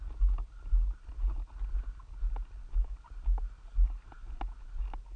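Footsteps crunching on a gravel dirt road at walking pace, with a low, uneven thumping rumble on the microphone from being carried along.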